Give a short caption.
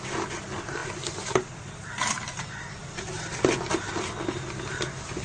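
Makhana (fox nuts) being tipped into a steel pan of ghee: light pattering and scattered sharp clicks as they land on the metal and on each other.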